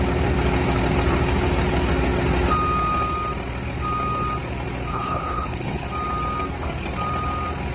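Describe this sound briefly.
Large marina forklift's engine running steadily as it raises a boat on its forks.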